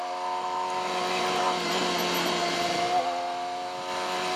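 BMW S1000RR inline-four engine running steadily at cruising speed on the road, with wind and road noise. The engine note shifts slightly about three seconds in.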